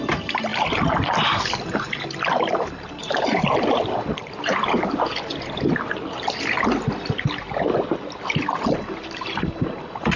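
Water sloshing and splashing in a series of uneven strokes, about one a second.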